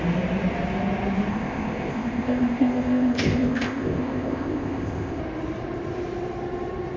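Subway train standing at the platform with its doors open, its machinery humming with a pitch that rises slowly and steadily, and two short clicks about halfway through.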